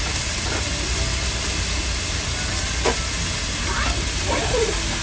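Food sizzling on a barbecue grill: a steady hiss over a low hum, with a single click about two and a half seconds in.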